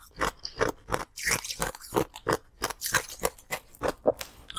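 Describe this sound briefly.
Close-miked crunching and chewing of chunks of ice.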